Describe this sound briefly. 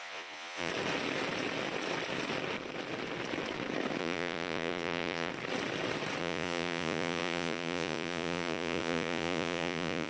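Heavy rain falling steadily.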